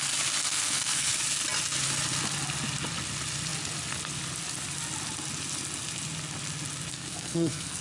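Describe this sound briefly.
Chopped onion sizzling in hot oil in a kadhai, stirred with a metal spatula that scrapes and knocks against the pan.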